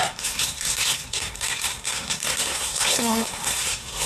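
Long hair and fingers brushing over a phone's microphone: a dense, scratchy crackling rustle.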